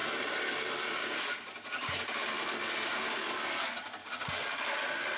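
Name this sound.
pile-boring rig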